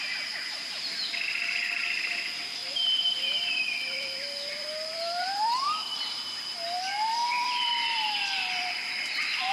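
Birdsong: clear whistled notes that glide upward, one long arched whistle, and a quick run of short rising slurs near the end, over a steady high-pitched hum.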